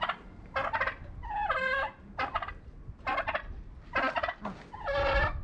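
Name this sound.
poultry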